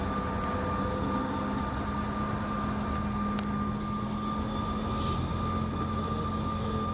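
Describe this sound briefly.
The CRJ-700's rear-mounted GE CF34-8C turbofans running steadily after touchdown, heard inside the cabin: a loud low hum under a constant high whine.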